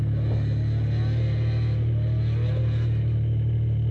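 Snowmobile engine running at a steady speed, heard close from the machine the camera rides on, a constant low drone that cuts off suddenly at the end.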